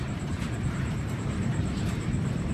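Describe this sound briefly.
Thunder rumbling on steadily during a lightning storm: a continuous low rumble without a sharp clap.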